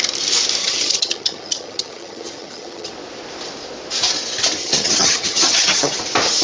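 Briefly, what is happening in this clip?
Styrofoam packing inserts rubbing and squeaking as they are pulled off a boxed toy, with plastic wrapping rustling. The sound comes in several stretches of scraping with quieter pauses between.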